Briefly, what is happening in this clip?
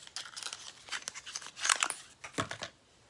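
Small cosmetic product packaging being handled and opened by hand: a run of soft rustles and short crinkling, tearing strokes.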